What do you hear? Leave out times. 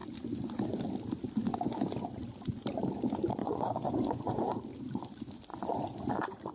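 Muffled underwater gurgling and sloshing, picked up by a submerged camera, with scattered irregular knocks and clicks.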